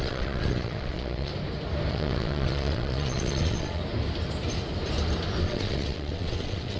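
City bus driving, heard from inside the passenger cabin: a steady low rumble of engine and road noise.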